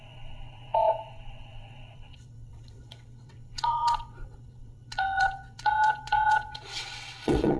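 DTMF tones from a Retevis handheld radio's keypad as a command is keyed in. A short beep comes first, then four separate key tones, the last three in quick succession. A brief hiss of radio noise follows near the end, over a steady low hum.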